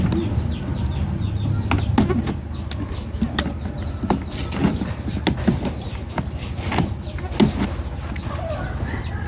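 Scissors snipping the wire that fastens a plastic crate, heard as a string of sharp clicks and snaps with plastic knocks from the crate. Two snaps, about two seconds in and about seven seconds in, are much louder than the rest.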